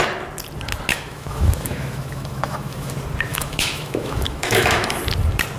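Scattered small clicks and clatters of whiteboard markers being picked through and their caps handled, in search of one that still writes, over a steady low room hum. A short scratchy stretch near the end is a marker being tried on the whiteboard.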